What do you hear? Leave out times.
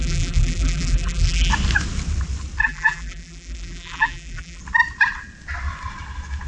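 Turkey yelping.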